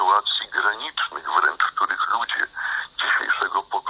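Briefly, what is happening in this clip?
Continuous speech with the sound of a radio broadcast.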